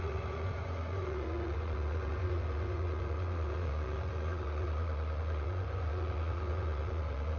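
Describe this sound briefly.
CAT 226D3 skid steer's diesel engine running steadily, its note wavering as it works.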